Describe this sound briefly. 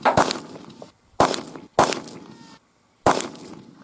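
Repeated .45 ACP pistol shots, each a sharp crack with a short echoing tail.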